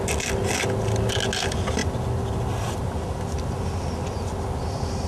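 Loose steel needle roller bearings clinking against one another and a plastic cup as fingers pick a batch out, a few small clicks in the first two seconds.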